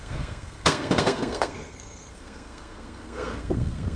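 Specialized S-Works Demo 8 downhill mountain bike landing hard on paving about a second in: a sharp impact followed by a short clattering rattle from the bike. Tyres then roll over the paving tiles with a steady low rumble, and a few more knocks come near the end.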